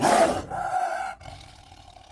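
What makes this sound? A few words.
tiger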